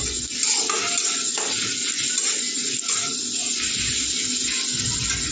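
Spatula stirring and scraping vegetables and spices around a kadai on a gas stove, in repeated short strokes over a steady hiss.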